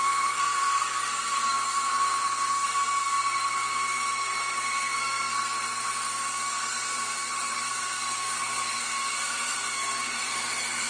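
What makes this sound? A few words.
bandsaw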